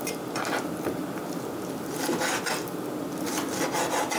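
Cleaver slicing raw chicken thigh meat on a cutting board: light taps and scrapes of the blade against the board, the two loudest a little over two seconds in, with a quick run of lighter taps near the end.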